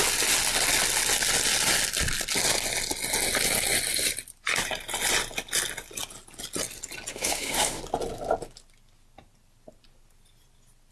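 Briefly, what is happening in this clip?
A clear plastic bag crinkling and rustling as it is untwisted, opened and a wool roving braid pulled out.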